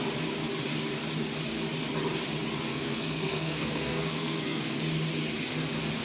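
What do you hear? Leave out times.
Shower running: water spraying in a steady, even hiss, with a low steady hum beneath it.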